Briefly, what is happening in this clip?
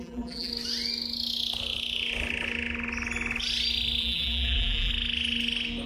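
Domestic canary singing in long, continuous phrases of rapid trills and rolls, with bursts of fast clicking notes and short pauses between phrases.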